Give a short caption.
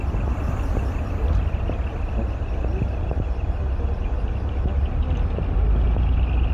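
Heavy trucks driving past with a steady, deep exhaust rumble and engine noise.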